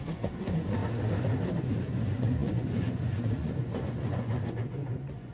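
Hiroden streetcar no. 3908, an articulated tram, passing close by. Its wheels rumble on the rails with a few clicks, the sound swelling about half a second in and fading near the end.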